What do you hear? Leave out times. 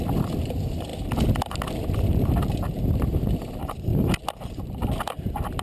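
Mountain bike descending a rough, dusty dirt trail: tyres rumbling over the ground and wind buffeting the microphone, with the bike rattling in many sharp clicks and knocks over the bumps.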